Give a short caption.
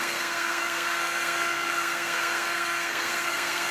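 Radio-controlled TBRC Reflex 38 model plane heard from its onboard camera in flight: the motor and propeller whine steadily under a heavy rush of wind over the microphone.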